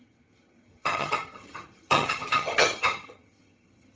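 Kitchen utensils and dishes clattering: two busy bursts of clinks and knocks starting about a second in and lasting about two seconds.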